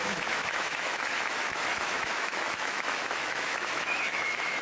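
Audience applauding: many hands clapping at once at a steady level.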